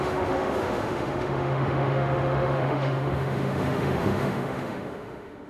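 Steady hum and rush of electric machinery running, fading out about five and a half seconds in.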